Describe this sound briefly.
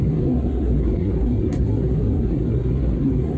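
Cabin noise inside an Airbus A320neo in flight: a steady, even low rumble of engines and airflow heard from a window seat.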